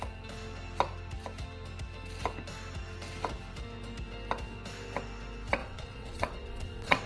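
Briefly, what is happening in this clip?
Kitchen knife chopping an onion on a wooden cutting board to mince it.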